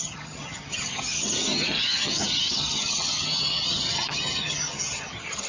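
Radio-controlled monster trucks' electric motors and gears whining at high pitch, the whine wavering up and down with the throttle and loudest through the middle.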